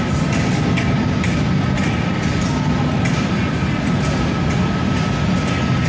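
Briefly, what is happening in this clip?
Model train running on a ceiling-hung track: light, irregular clicking from the diesel locomotive and cars on the rails. Under it runs a steady low hum with a thin steady high tone.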